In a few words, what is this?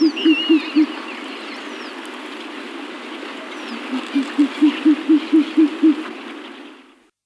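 owl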